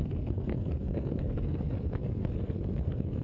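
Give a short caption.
Touring motorcycle cruising steadily on a paved highway: a steady, loud, low rumble of engine, tyres and wind.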